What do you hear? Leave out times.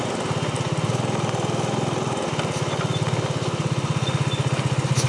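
Bajaj Dominar 400's single-cylinder engine running steadily on the move over a rough unpaved road.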